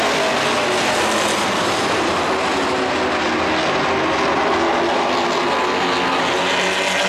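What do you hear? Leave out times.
Several dirt-track race trucks' engines running together on the oval. The pitch rises and falls as they pass and lift off and back on the throttle.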